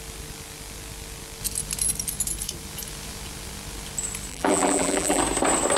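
Hanging metal chains shaken by hand, links clinking together. A few light clinks come about two seconds in, then from near five seconds a loud, continuous jangling clatter.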